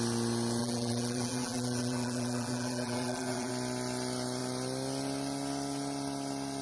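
Portable fire pump engine running flat out, a loud steady engine note pumping water through the attack hoses to the nozzles. Its pitch rises a little about four and a half seconds in and sags again near the end.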